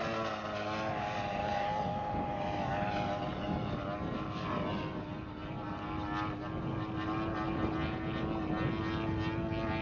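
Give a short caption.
A large-scale RC Spitfire's 3W 75cc two-stroke petrol engine running at flying speed through a scale exhaust, with a propeller drone. Its note rises and falls as the plane passes.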